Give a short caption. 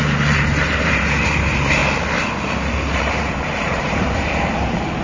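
Canadair water bomber's twin propeller engines droning as it flies low over the lake, the sound slowly fading as the plane moves away.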